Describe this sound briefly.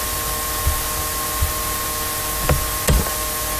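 Computer keyboard keys and mouse clicks.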